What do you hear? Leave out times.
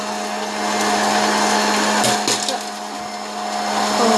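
Hot-air popcorn popper running, its fan giving a steady hum and rush of blown air.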